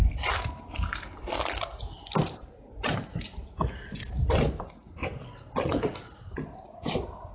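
Footsteps of a person walking, crunching over gravel and then stepping onto wooden deck boards: irregular steps, about one or two a second, over handheld-camera handling rumble.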